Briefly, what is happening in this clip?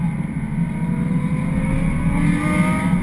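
BMW 335xi's twin-turbocharged straight-six running hard on track, heard from inside the cabin over heavy road and tyre rumble.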